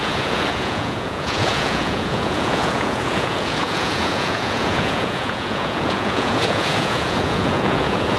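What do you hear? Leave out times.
Ocean waves washing onto a sandy shore.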